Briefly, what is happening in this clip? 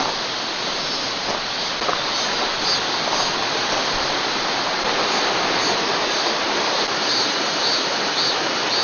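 Valley stream flowing, a steady noise of running water that steps up and down in level at several cuts.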